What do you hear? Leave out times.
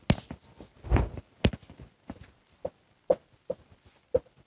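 Dry-erase marker tapping and stroking on a whiteboard: a run of short, sharp taps.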